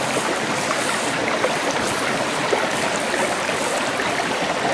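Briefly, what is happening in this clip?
Pancake batter sizzling on a hot cast iron griddle over a campfire: a steady hiss that brightens as fresh batter is poured on, with a few faint crackles.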